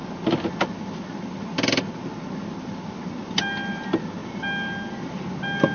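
Inside a stationary car: a steady low hum with a few clicks and a short rustle, then from about halfway a car's warning chime beeping about once a second, mixed with more clicks near the end.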